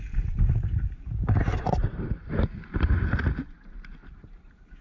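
Water slapping and splashing against the hull of a small open fishing boat, over a gusting low rumble of wind on the microphone; the louder splashes come between about one and a half and three and a half seconds in, and it quietens near the end.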